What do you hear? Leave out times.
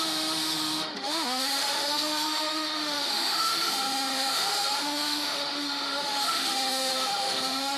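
A car doing a long burnout: the engine held at high revs with the rear tyres screeching.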